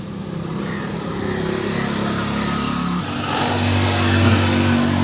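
Air-cooled single-cylinder Honda motorcycle engine running steadily. About three seconds in its note changes and it gets louder as the revs rise.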